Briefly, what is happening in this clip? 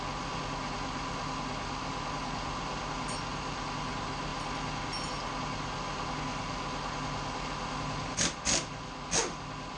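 Steady machine hum, even in level.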